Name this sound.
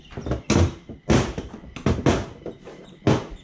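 workbench knocks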